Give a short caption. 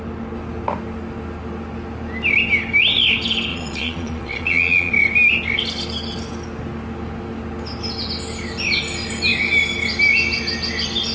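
Recorded birdsong chirping and tweeting from a children's sound book's small speaker, set off by pressing its sound buttons.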